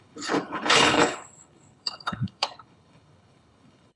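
Metal tools being handled at the bench: a rustling clatter about a second in, then a few sharp metallic clinks as a spanner is set on the ignition rotor's nut. The sound stops abruptly after about three seconds.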